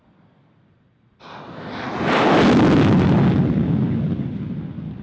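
F-16 Fighting Falcon jet engine at takeoff power during the takeoff roll: faint at first, then loud jet noise starting suddenly about a second in, strongest as the jet passes and fading as it moves away down the runway.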